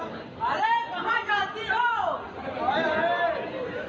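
Speech: loud voices of people talking and chattering over one another, with no other clear sound.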